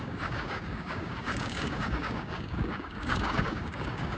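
A bicycle being ridden: irregular rattling and clicking from the bike's parts over a steady hiss of tyres rolling on wet pavement and passing air.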